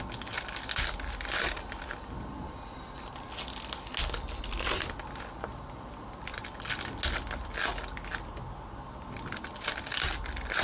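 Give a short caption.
Foil trading-card pack wrappers being torn open and crinkled, one pack after another.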